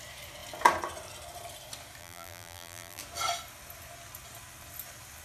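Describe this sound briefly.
Marinated chicken pieces being tipped and scraped from a steel bowl into a pressure cooker of frying masala: a few knocks and clinks of the bowl and pieces against the pot.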